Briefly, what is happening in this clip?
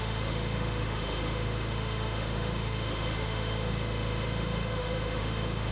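Engine of a robotic military ground vehicle idling steadily, with a constant hum.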